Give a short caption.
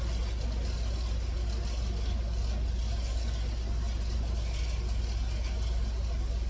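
Steady low background rumble with faint hiss, unchanging, with no distinct events.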